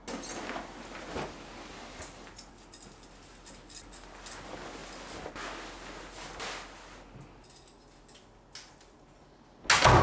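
Bedsheets and a duvet rustling and swishing as they are pulled and smoothed over a bed, followed by a single loud thud about nine and a half seconds in.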